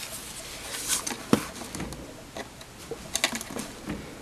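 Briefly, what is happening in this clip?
Cockatiel nibbling a pretzel: irregular small crunches and clicks of beak on pretzel.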